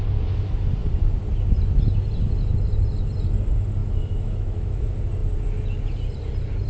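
Outdoor ambience: a steady low rumble with faint bird chirps about two seconds in and again near the end.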